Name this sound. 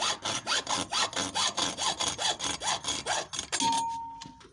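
hacksaw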